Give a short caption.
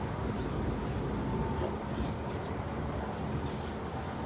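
Kawasaki C151 MRT train running along the line, heard from inside the passenger car: a steady rumble of wheels on rail with faint clicks now and then.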